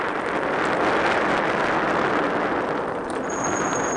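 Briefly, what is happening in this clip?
Steady rush of wind over the camera's microphone, mixed with the rolling noise of mountain-bike tyres on a gravel path while riding.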